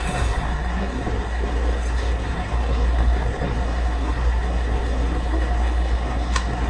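Steady background hum with a constant thin whine, like a running fan or other small machine. A few faint light clicks near the end, like chopsticks tapping a dish.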